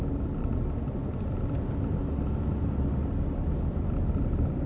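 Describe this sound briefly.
Steady low rumble of a car driving, heard from inside the cabin: engine and road noise.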